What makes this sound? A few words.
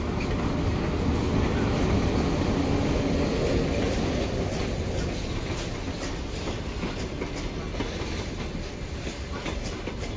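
passenger train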